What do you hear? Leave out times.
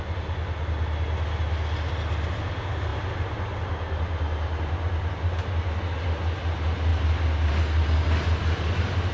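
Diesel freight locomotives approaching with a steady low engine rumble that slowly grows louder.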